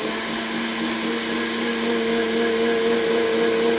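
Countertop blender switching on and running at a steady pitch as it purées chopped banana in salt water. The motor comes up to speed almost at once and holds an even whine.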